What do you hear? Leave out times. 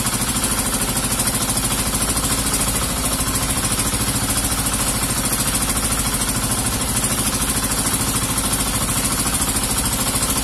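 Outrigger fishing boat's engine running steadily under way, a loud continuous drone with the hiss of water and wind over it.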